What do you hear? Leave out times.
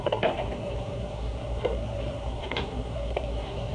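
Phillips screwdriver taking out the screws of a Razor MX350 electric dirt bike's battery casing: soft, irregular clicks and ticks of the tool and screws.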